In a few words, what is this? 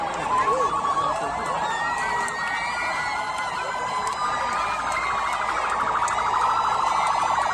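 police siren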